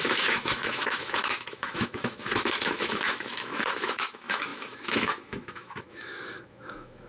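Hard plastic blister packaging of a butane utility lighter being pried and torn open: a dense run of plastic crackling, crinkling and sharp snaps that stops about two-thirds of the way through, leaving a few faint ticks.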